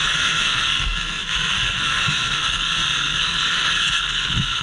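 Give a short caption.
Steady wind blast over a helmet-mounted action camera's microphone while riding a motorcycle at road speed.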